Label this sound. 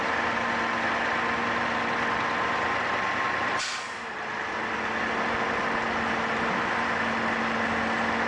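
truck engine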